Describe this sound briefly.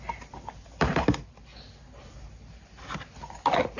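A plastic tub of Stridex pads being opened and its pads handled: irregular clicks, taps and crinkly tearing.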